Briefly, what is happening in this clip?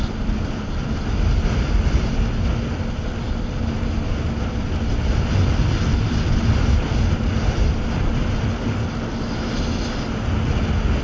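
Jet ski running steadily at cruising speed: a constant engine hum over the rushing of wind and the churning water of its wake.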